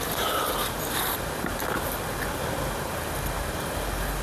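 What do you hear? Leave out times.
Hands handling a plastic plant pot and digging in loose garden soil.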